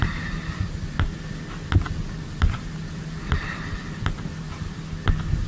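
A row of seven sharp, separate clicks, roughly one every three-quarters of a second to a second, over faint room noise.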